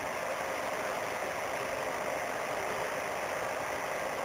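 Steady, even hiss of room tone with no distinct events.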